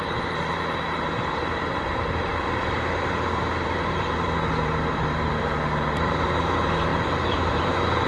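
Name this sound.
tractor engine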